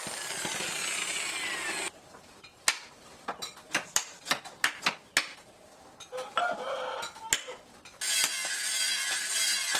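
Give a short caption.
Angle grinder with a sanding pad sanding a wooden axe handle, its motor whine wavering slightly as it is pressed against the wood.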